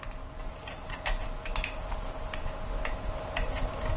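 X-Acto hobby knife blade scoring a copper trace on a printed circuit board: a run of small, sharp, irregular clicks and scratches, a few a second.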